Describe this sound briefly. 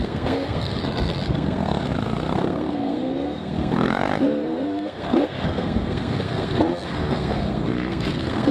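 Dirt bike engine ridden hard on a rough trail, its pitch repeatedly climbing and dropping as the throttle opens and closes, with occasional knocks and rattles from the bike over the bumps.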